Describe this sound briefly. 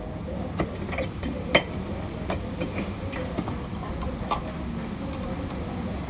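Scattered clicks and light knocks of hands and tools working on a car's underside.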